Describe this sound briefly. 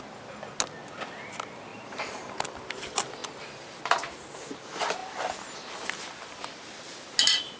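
A rat scrabbling and rustling close by: irregular sharp clicks and scratches.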